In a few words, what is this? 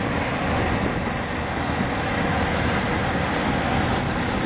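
jet airliner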